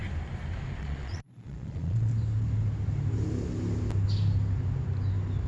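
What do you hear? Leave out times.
Steady low rumble of road traffic.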